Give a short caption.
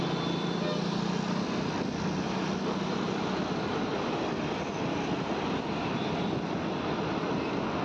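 Steady rush of wind over the microphone and road and traffic noise while riding along a busy city road, with engines of motorcycles and auto-rickshaws around.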